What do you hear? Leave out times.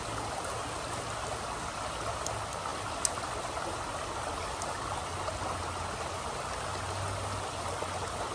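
Shallow creek water running over rocks in a steady, even rush. A few faint, sharp clicks are heard now and then.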